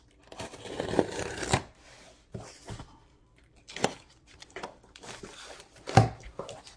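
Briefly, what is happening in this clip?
Sealed cardboard case being torn and cut open.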